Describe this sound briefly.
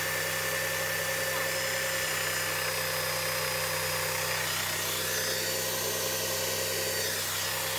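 Wagner Control Pro airless paint sprayer running steadily, its electric motor and freshly resealed piston pump drawing water through on a test run.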